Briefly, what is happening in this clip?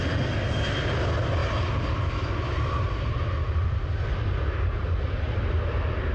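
Jet airliner engines close by: a high whine that sinks slightly in pitch.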